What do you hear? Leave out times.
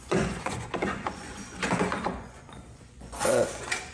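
Several short, irregular bursts of clicking, clunking and rattling from hand work in a car engine bay: a fire-damaged wiring harness and its connectors being pulled loose.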